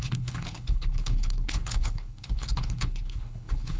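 Typing on a computer keyboard: a run of quick, irregular keystrokes with brief pauses, over a low steady hum.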